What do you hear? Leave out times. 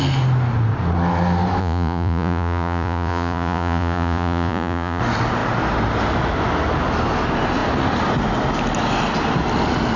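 Street traffic passing: a car goes by.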